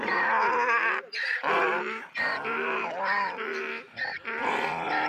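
A donkey braying: a run of repeated hee-haw calls with short breaks between them.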